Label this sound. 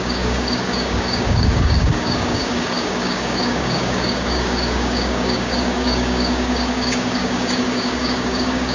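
belt sander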